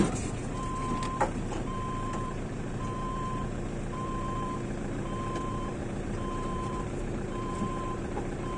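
A reversing alarm beeping, one steady high tone about once a second. A sharp knock sounds just after the start and a lighter one a little over a second in.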